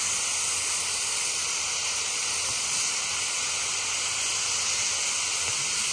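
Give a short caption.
Sandblaster blasting abrasive against an aluminum fuel tank, a steady hiss that cuts in abruptly, stripping corrosion out of the pitted metal around an old welded patch.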